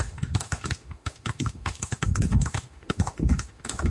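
Several basketballs being dribbled at once on asphalt: irregular, overlapping bounces, several a second.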